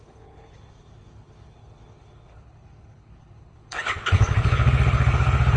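2012 Kawasaki Ninja 650's parallel-twin engine started on the push button: after a few seconds of faint hum, the starter cranks briefly about four seconds in and the engine catches at once, settling into a steady, evenly pulsing idle. The push-button start is working again after its corroded switch contact points were filed clean.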